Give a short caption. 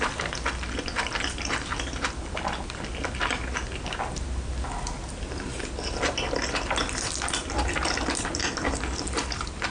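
Close-miked eating of braised kimchi with rice: wet chewing and slurping, with many small clicks of a spoon and chopsticks against a bowl.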